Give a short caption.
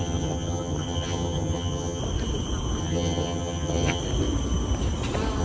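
Steady high-pitched insect chorus of tropical forest, several constant pitches layered together, over a low rumble, with a few soft thumps early on.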